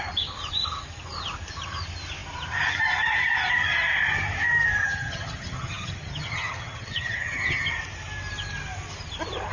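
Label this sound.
rooster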